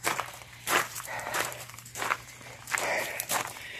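Footsteps walking outdoors: about six even steps, a little under two a second.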